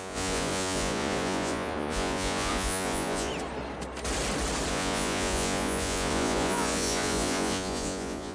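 Heavy automatic rifle fire from several guns at once, dense and continuous, easing off near the end.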